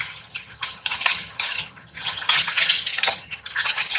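Dry leaves and grass crunching and crackling in irregular bursts close to the microphone, with no calls.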